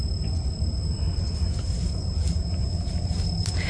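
Outdoor garden ambience: a steady low rumble under a faint, steady high-pitched insect drone, with a single click near the end.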